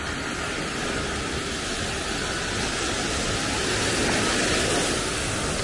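Ocean surf washing up on a sandy beach, with wind rumbling on the microphone; the surf swells louder about four seconds in.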